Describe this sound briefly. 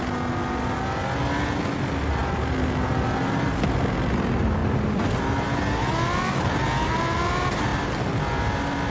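Victrip Janus e-bike's electric motor whining under pedal assist at about 20 mph, its pitch rising and falling over and over as the speed changes, with wind rushing on the microphone.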